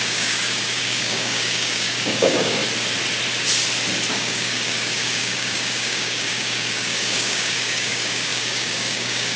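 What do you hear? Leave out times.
Steady sizzling hiss of hot oil frying in a deep fryer, over a low steady hum, with occasional sharp knocks and clatters.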